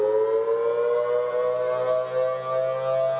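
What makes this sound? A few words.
siren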